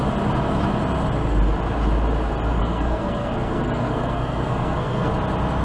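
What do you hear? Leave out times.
A semi truck's diesel engine drones steadily inside the cab over tyre and road noise on a snowy highway.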